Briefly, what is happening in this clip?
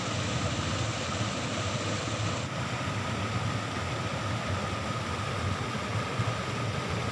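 Small waterfall and swollen stream rushing steadily: an even, unbroken wash of water noise.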